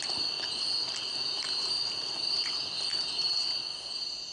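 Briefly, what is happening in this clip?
Steady high-pitched insect chirring, with a few faint scattered clicks from someone eating roti by hand off a steel plate.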